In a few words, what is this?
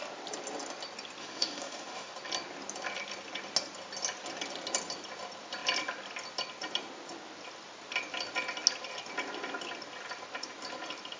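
liquid dripping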